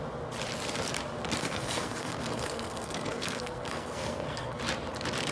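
Thin printing paper crinkling and crackling in an irregular run as it is peeled up off an inked fish for a gyotaku print.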